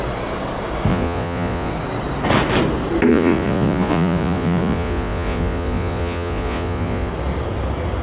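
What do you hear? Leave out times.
A cricket chirping steadily in short, evenly spaced high-pitched chirps.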